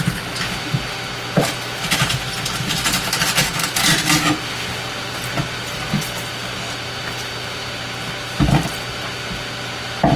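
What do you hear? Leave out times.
Kitchen knife skinning a Japanese sea bass fillet on a cutting board: irregular scraping of the blade drawn between skin and flesh, with scattered small knocks and taps.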